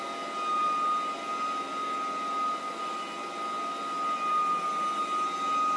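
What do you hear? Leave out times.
Steady drone of cargo-handling machinery at a ship loading berth.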